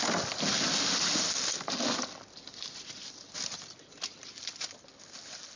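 Cane leaves and chopped cane chips rustling and crackling as they are handled on a mulch heap, loudest for the first two seconds or so, then thinning to scattered faint crackles.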